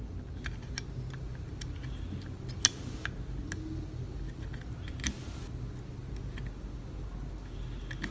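Small sharp metallic clicks and taps, irregular and scattered, from steel tweezers and a soldering iron tip against the components and pads of a PS4 controller's circuit board. The loudest click, about a third of the way in, is followed by a brief hiss. A steady low hum runs underneath.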